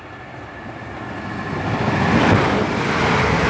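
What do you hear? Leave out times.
Class 444 Desiro electric multiple unit approaching and passing through the station.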